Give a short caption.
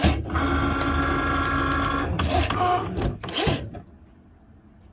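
Cricut Maker 3 cutting machine running a debossing pass with its QuickSwap debossing tip: steady motor whirring with a low rumble, broken by clicks.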